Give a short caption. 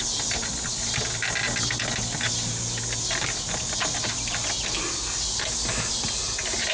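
Scattered light clicks and rattles of hands working at plastic wiring connectors and trim behind a car dashboard.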